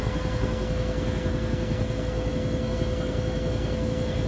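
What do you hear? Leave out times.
UH-1 helicopter heard from inside the cabin in flight: a steady low rotor and engine rumble with a steady high whine over it.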